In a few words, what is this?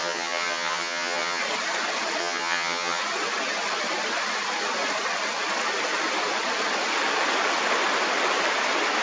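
stream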